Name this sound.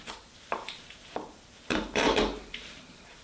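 chisel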